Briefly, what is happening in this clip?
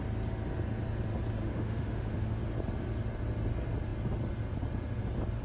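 Motorboat engine opening up from low speed.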